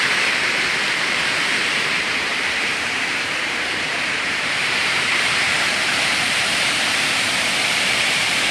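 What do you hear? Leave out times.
Shakeh waterfall's several cascades rushing down a rock face: a loud, steady roar of falling water.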